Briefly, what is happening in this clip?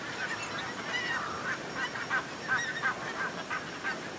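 A flock of geese calling in flight.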